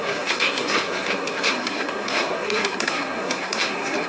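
Light irregular clicks and small scrapes of fingers undoing the finderscope mounting screws on a Celestron PowerSeeker 60AZ refractor tube, with small metal and plastic parts knocking against it.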